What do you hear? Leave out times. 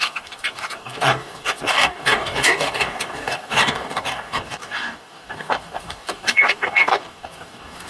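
Hand work on metal containers: scattered knocks, scrapes and rubbing.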